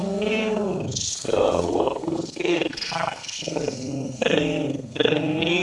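A man talking in an altered, distorted voice, so that the words do not come through clearly.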